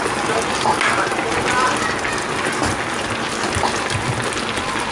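Wooden spoon stirring thick, saucy tteokbokki in a pan on the stove, with one sharp knock of the spoon about a second in and a few faint clicks after, over a steady low simmering hiss.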